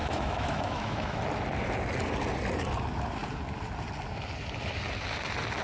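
Police cars driving past on a gravel drive, tyres crunching on the gravel under engine noise, with wind rumbling on the microphone. A second car approaches near the end.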